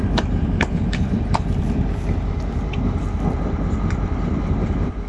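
Diesel locomotive engine running with a low, steady rumble, with a few sharp light clicks in the first couple of seconds.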